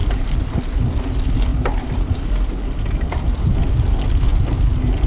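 Wind buffeting the microphone while riding a bicycle along a concrete path: a steady low rumble with a few light knocks scattered through it.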